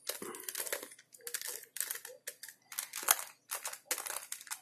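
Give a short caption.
Plastic 3x3 Rubik's cube being turned by hand: a quick, irregular run of clicks and scrapes as its layers are twisted through a move sequence.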